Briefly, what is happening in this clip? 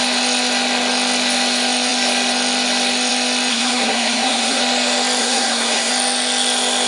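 Ryobi belt and disc sander running steadily with a constant motor hum and hiss, as a merbau wood cutout is pressed against the sanding belt to sand off tab marks and smooth its edges.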